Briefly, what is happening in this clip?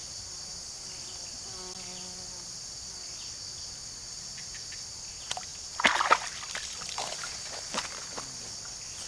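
A steady high-pitched insect chorus.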